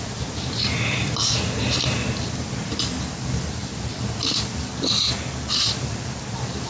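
Squeeze bottle of white wood glue pressed over a bowl, letting out a few short hissing puffs of air and glue from the nozzle, three of them close together about halfway through.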